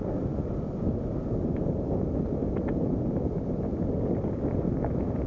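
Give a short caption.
Wind buffeting the camera microphone on a mountain bike descending a gravel dirt track, over a steady low rumble of the tyres on the ground, with a few faint clicks and rattles.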